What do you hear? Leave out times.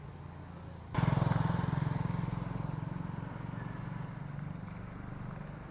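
Road traffic.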